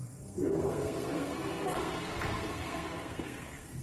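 Toilet flushing in a public restroom: a sudden rush of water about half a second in that slowly dies away.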